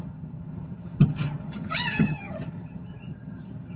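A kitten meows once, a short call that rises and then falls, while it is held for claw trimming. A single sharp click comes just before it, about a second in.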